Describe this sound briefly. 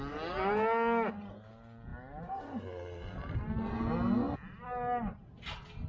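Black Angus cattle mooing in three calls: two long calls.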